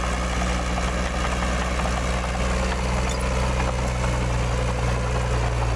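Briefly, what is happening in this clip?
Diesel engine of a heavy construction machine running without a break, its pitch falling and rising several times as it is throttled.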